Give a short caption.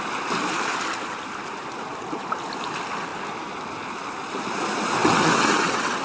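Sea waves washing and surging.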